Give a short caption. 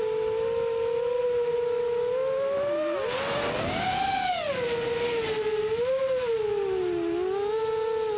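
Six-inch FPV quadcopter's iFlight Xing brushless motors whining, the pitch dipping and rising as the throttle changes.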